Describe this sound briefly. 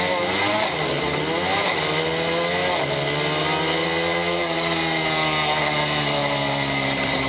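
Honda XR/CRF100's single-cylinder four-stroke engine heard close up during a race: it holds steady briefly.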